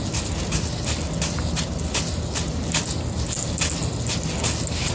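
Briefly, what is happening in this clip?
Soft, quick rustles and ticks of a feather-and-tinsel wand toy swished over carpet while a cat bats at it with its paws, over a low steady hum.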